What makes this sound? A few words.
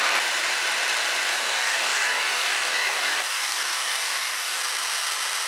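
gas torch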